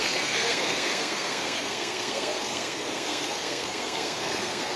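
A swollen river rushing steadily below a bridge: floodwater running high after heavy rain.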